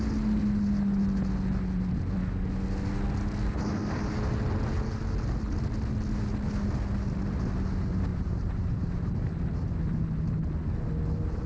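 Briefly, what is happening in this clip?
Sport motorcycle engine running at road speed under heavy wind and road noise.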